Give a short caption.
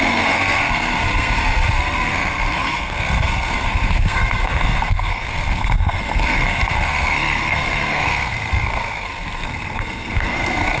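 Yamaha WR450F dirt bike's single-cylinder four-stroke engine running hard while being raced over a rough trail, its level rising and falling, with wind on the microphone and frequent knocks from the bike hitting the terrain.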